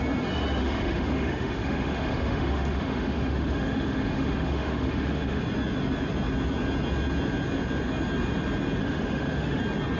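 Class 37 diesel-electric locomotive's English Electric V12 engine running steadily, with a low rumble under a steady high turbocharger whistle.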